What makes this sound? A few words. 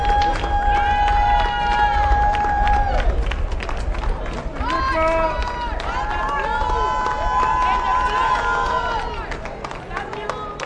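singing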